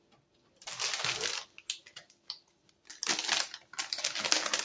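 Clear plastic packaging crinkling as a pack of plastic bag clips is handled: a short burst about a second in, then steadier crinkling from about three seconds on.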